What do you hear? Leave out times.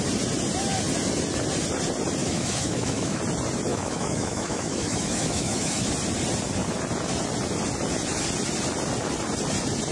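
Steady rushing of floodwater as the foaming front of a flash flood surges over a dry riverbed, with wind buffeting the microphone.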